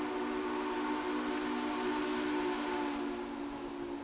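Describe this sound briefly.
Nickel Plate Road 765, a 2-8-4 Berkshire steam locomotive, blowing its steam whistle as it approaches. The whistle sounds several notes at once in a series of long blasts.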